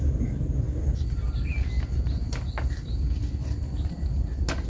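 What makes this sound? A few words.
bean picking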